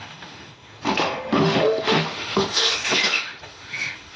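Metal dishes and utensils clanking and clinking against each other as they are washed by hand: a busy run of knocks with metallic ringing starting about half a second in, and a few more clinks near the end.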